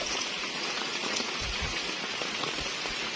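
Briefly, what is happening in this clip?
Steady rain falling on a wet concrete lane and nearby roofs: an even hiss that hardly changes.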